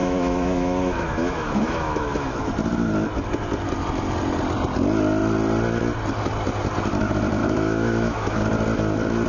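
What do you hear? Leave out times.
Dirt bike engine revving up and down again and again as the rider works the throttle on a climbing singletrack trail.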